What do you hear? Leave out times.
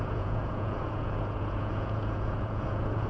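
Cabin noise of a car cruising at about 100 km/h, heard from inside: a steady low drone with road noise that does not change.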